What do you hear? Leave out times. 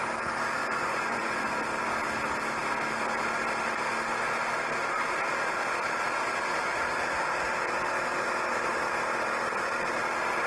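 Steady drone and hiss of a 250 cc Tao quad ATV's engine running at an even pace while riding, with two faint clicks.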